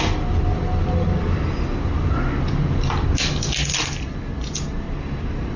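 Cooked crab shell cracking and snapping as it is pulled apart by hand: one sharp crack at the start, then a quick run of cracks about three to three and a half seconds in, and one more just after, over a low room hum.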